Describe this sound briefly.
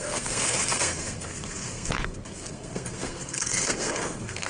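Soft sand-cement block being squeezed and crumbled by hand in a basin of dry, dusty sand-cement grit: gritty rustling and grains pouring.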